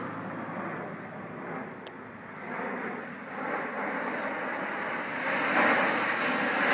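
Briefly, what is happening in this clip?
A formation of CT-114 Tutor jets, each with a single turbojet, flying over. Their jet noise sweeps up and down in pitch as they move.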